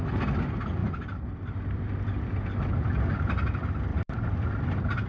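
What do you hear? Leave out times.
A car driving, heard from inside the cabin: a steady low rumble of engine and road noise, with scattered knocks and rattles.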